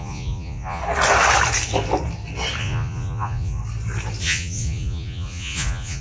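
Water splashing and sloshing in a plastic tub as a baby monkey is bathed and lifted out, water running off it. Several splashes, the loudest about a second in.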